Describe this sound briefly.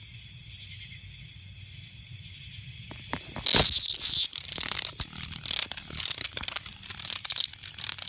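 A disturbed green Neotibicen cicada at close range buzzing loudly and harshly in ragged, crackling bursts.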